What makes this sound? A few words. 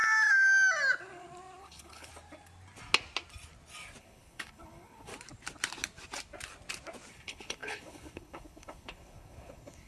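rooster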